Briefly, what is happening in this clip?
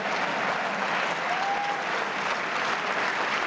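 A cinema audience applauding steadily.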